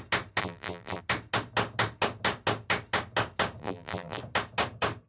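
A hammer peening over rivets in the wooden planking of a dory, in a fast, even run of sharp blows about four or five a second. The hammering stops near the end.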